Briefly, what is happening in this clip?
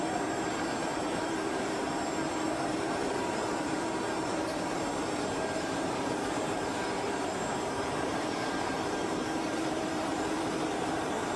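Multi-spindle rotary CNC wood carving router running, its spindles cutting wooden figures together: a steady, unbroken machine whine and rush of noise with several held tones through it.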